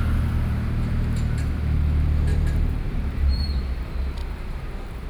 The river yacht, Traffic Sound
Sony PCM D50+ Soundman OKM II
21 May 2014, ~19:00